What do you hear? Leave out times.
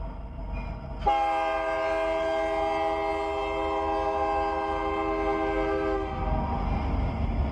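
CN freight locomotive's air horn sounding two long blasts for the level crossing.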